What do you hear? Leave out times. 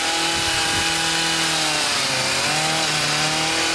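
Two-stroke petrol hedge trimmer engine running at high revs while trimming a hedge, its pitch dipping and recovering several times as the throttle is eased and squeezed and the blades cut.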